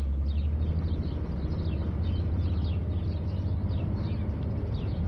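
Steady low rumble of a car's engine and road noise heard from inside the cabin, with many short, high, falling chirps over it.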